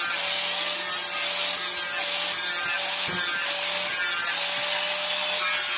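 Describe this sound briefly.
Electric power tool running with a steady motor whine while its cutter works wood, giving a scraping noise that swells and eases in repeated passes.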